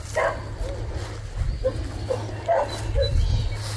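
A dog barking faintly in about six short yips spread across a few seconds, over a steady low rumble.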